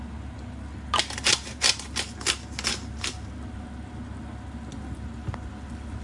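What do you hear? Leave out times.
Metal utensils clinking against a glass mixing bowl.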